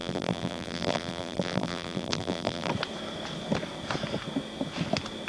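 Footsteps: irregular knocks and scuffs, a few a second, with a faint steady high tone beneath.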